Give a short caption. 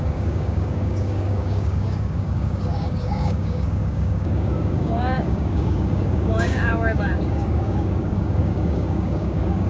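Steady, loud low rumble of an airliner's jet engines and airflow, heard inside the passenger cabin.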